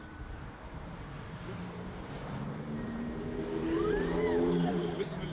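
Outdoor street noise with a motor vehicle passing, its engine hum swelling to a peak about four and a half seconds in and then fading. Near the peak a faint high, wavering cry rises and falls, taken for a scream.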